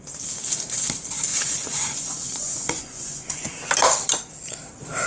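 A metal spoon scraping cup-rice seaweed soup out of a paper cup into a ceramic bowl, a rasping hiss for a couple of seconds with small knocks. Then the spoon clinks sharply against the bowl twice, about three and a half seconds in.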